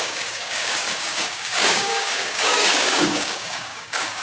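Clear plastic wrapping crinkling and rustling in irregular bursts as a folded light stand is pulled out of its plastic bag.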